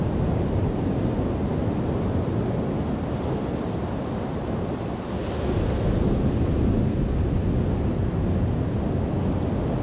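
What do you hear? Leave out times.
Ocean surf washing in and breaking, with wind buffeting the microphone.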